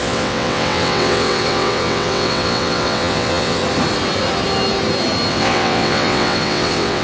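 Vacuum pump of a suction-cup lift-assist gripper running: a steady hiss with a faint high whine.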